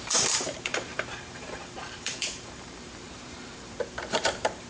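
Sharp mechanical clicks from the Sencore SG165's rotary output selector switch being turned to its sweep-and-markers position: one loud click just after the start, a few scattered light clicks, then a quick run of four or five clicks a little after four seconds in.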